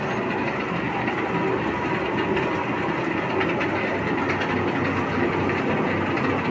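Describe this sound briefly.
Large engine lathe running, with a steady, dense mechanical clatter.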